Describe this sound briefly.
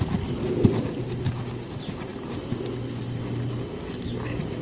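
Hoofbeats of a ridden horse trotting on grass turf, a run of irregular hoof strikes over a steady low hum.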